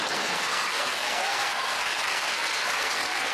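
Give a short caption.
Large theatre audience applauding, a dense, steady round of clapping that starts abruptly and holds level throughout.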